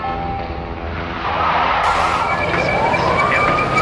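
Police car siren wailing, its pitch rising over the last second or so, over a rushing vehicle noise that grows louder from about halfway in.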